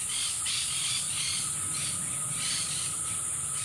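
Insects buzzing in a steady, high continuous drone, with short bursts of higher noise recurring two or three times a second over it.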